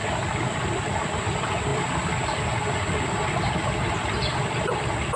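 Steady background of trickling water under a constant high-pitched tone, with two short animal calls, each falling in pitch, about five seconds in.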